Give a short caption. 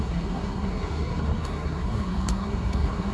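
Mercedes-Benz coach's diesel engine running with a steady drone as the bus moves off slowly and turns.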